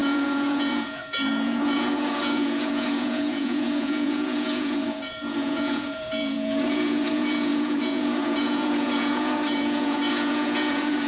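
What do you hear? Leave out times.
Norfolk and Western J-class 611's steam whistle sounding a series of long, low, chord-like blasts with short breaks between them.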